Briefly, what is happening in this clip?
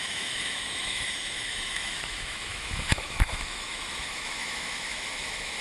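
Steady rushing hiss of a small waterfall and the stream below it, with a few short knocks and splashes.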